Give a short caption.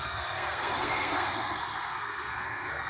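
Ocean surf washing up the beach.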